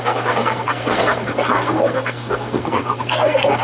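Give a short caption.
A small dog panting in quick, even breaths, with faint voices over it at times.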